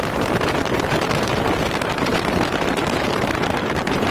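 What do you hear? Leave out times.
A car driving, heard as a steady rush of wind on the microphone mixed with road noise, with no distinct engine note.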